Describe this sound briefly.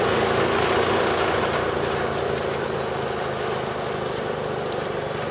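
Bruks 1006 ST wood chipper running on its separate 720 hp engine while chipping logging residue.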